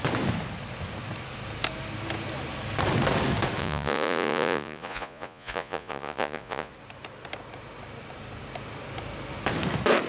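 Aerial firework shells by St. Mary Fireworks bursting with sharp bangs. A louder, longer burst comes about four seconds in, followed by a quick run of crackles from crackling stars, and two more loud bursts come near the end.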